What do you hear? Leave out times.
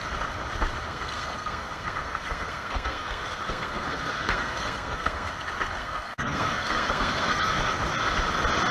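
Windsurf board planing through chop: a steady rush of water and wind noise, with frequent small slaps of the hull against the waves.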